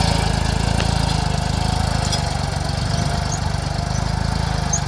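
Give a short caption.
Eicher 480 tractor's diesel engine running steadily under load while it pulls a two-bottom plough through dry soil.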